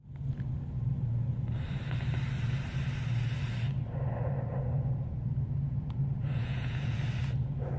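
A vape hit drawn through a rebuildable dripping atomizer on a box mod. A hissing pull of air lasts about two seconds, with a light click in it, and is followed by breathy exhaling of the vapor and a second, shorter hiss near the end. A low steady hum runs underneath.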